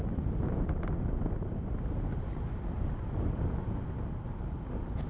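Airflow buffeting the microphone of a paraglider pilot's camera in flight, a loud, steady, low rumbling wind noise.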